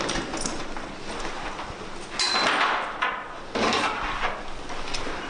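Rustling, knocks and clinks of a laptop bag being handled and set down on a table, with a sharp knock about two seconds in.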